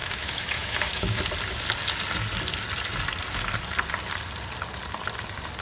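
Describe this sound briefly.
Butter and garlic sizzling in a skillet.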